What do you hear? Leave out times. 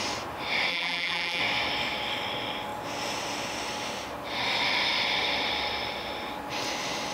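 A woman's slow, even breathing, plainly audible as a soft hiss.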